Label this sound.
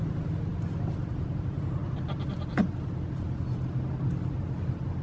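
goat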